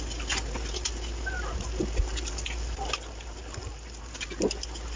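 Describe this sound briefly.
Shrimp in a thick garlic-butter, tomato and Coca-Cola sauce simmering in a nonstick frying pan, giving faint scattered pops and crackles.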